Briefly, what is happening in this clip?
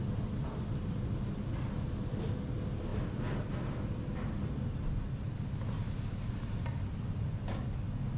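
Food sizzling in a pan while being stirred, with short clicks and scrapes of the utensil, over a steady low hum.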